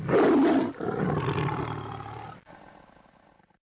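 A tiger's roar: a loud roar about a second long, then a second roar that trails off over the next three seconds.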